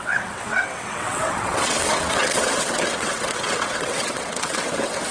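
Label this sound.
plastic rustling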